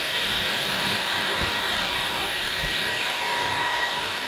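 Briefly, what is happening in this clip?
Halo Capsule cordless stick vacuum running steadily with a high whine while its floor head sucks up loose dry debris from a tiled floor.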